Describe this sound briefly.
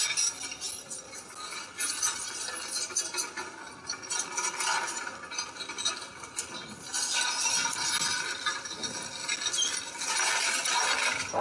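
Timber and debris cracking and clattering as a hydraulic excavator's bucket tears into a collapsed wooden building frame.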